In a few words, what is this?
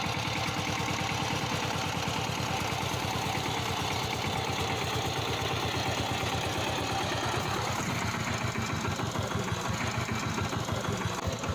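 power tiller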